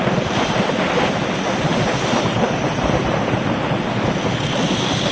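Wind rushing over the microphone of a camera moving along a road: a steady, even rushing noise.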